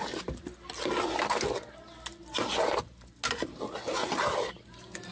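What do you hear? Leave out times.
A metal ladle stirring thick sauce in a metal cooking pot, scraping and knocking against the pot in irregular strokes.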